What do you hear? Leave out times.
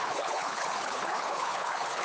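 Low, steady rush of running creek water: an even hiss with no other sound standing out.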